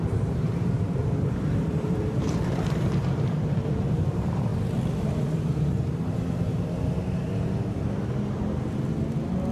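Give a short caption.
A large group of motorcycles riding past, their many engines making a continuous rumble.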